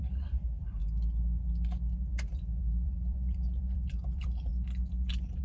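Close-up chewing of a soft KFC Famous Bowl eaten with a spoon, with scattered sharp clicks and a steady low hum underneath.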